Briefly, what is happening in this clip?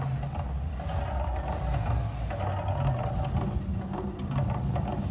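The Mirage volcano attraction erupting: a loud, continuous low rumble with hissing whooshes from the gas fireball jets bursting across the lagoon.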